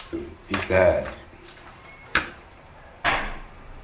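A man's voice briefly, with a single sharp click a little past halfway and a short burst of noise near the end.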